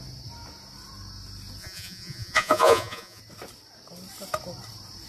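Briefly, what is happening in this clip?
A large steel chopping knife striking into bamboo, each blow with a short metallic ring. A few scattered strikes come first.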